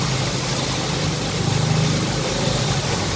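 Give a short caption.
Steady low mechanical drone of running workshop machinery.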